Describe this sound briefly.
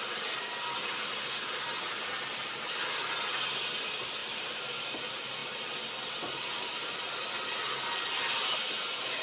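Vertical sawmill band saw cutting rubberwood: a steady hissing rasp of the blade through the log, swelling at times, with two sharp clicks late on.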